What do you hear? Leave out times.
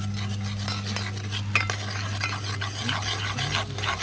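A metal spoon stirring and scraping in a cast-iron pot of sizzling melted butter.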